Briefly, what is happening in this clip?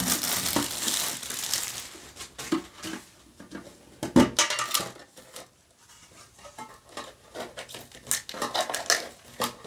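Plastic shrink-wrap crinkling as it is peeled off a metal Yu-Gi-Oh! Mega-Tin, with the tin clattering and knocking.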